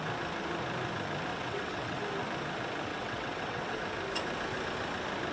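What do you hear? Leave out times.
Street noise dominated by idling vehicle engines, a steady hum.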